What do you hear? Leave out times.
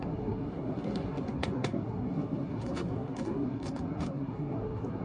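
Crackling and rustling of drip-bag coffee packaging being handled: the sachet torn open and the paper filter bag pulled out, torn and unfolded, in scattered sharp crackles over a steady low hum.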